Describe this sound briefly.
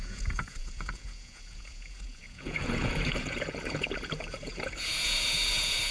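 Scuba diver breathing through a regulator underwater.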